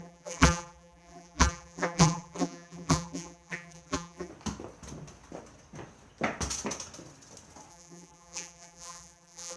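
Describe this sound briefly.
A football being struck and bouncing again and again.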